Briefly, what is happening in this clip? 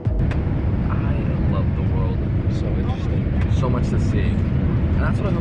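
Steady airliner cabin noise in flight.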